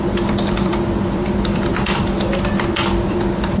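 Typing on a computer keyboard: light, scattered keystrokes, with two louder clicks about two and three seconds in.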